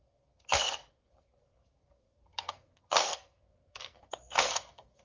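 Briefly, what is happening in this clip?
Milwaukee cordless impact wrench running the motor mount bracket bolts into a Honda V6 block.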